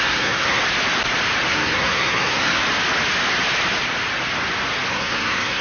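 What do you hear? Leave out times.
Porsche race car's flat-six engine running at high revs.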